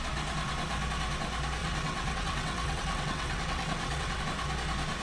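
Starter motor cranking a Nissan RB25DET turbocharged straight-six, a steady even churn that does not catch and run. The engine has fuel at the rail but will not fire, and missing spark is suspected.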